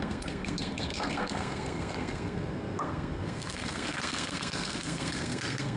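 A few light clicks and taps, then an egg sizzling as it fries in oil in a nonstick pan for about two seconds past the middle.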